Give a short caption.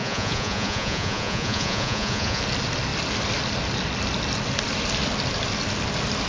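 A swollen, muddy river in flood, rushing steadily past.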